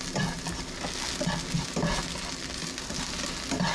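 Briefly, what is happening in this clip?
Food frying in hot oil in a pan with a steady sizzle.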